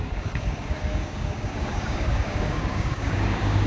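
Low, uneven outdoor rumble of town ambience.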